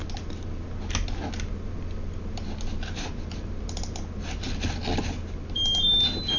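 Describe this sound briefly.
Scattered computer mouse clicks and keyboard taps over a steady low hum.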